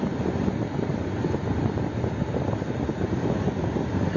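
A vehicle driving on a snow-covered mountain road, heard from inside the cabin: steady engine and tyre noise.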